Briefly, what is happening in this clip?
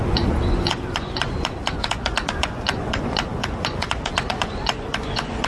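Drumsticks striking a drum practice pad in fast, even strokes.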